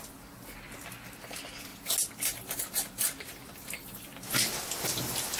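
Otter crunching food: sharp, uneven crunches and clicks begin about one and a half seconds in, with a loud crunch near the end and denser crackling after it.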